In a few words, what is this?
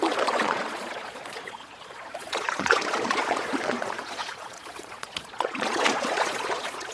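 water waves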